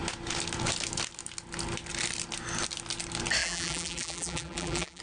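Crinkling and crackling of a plastic snack wrapper being handled and worked open by hand, in quick irregular crackles, over a faint steady hum.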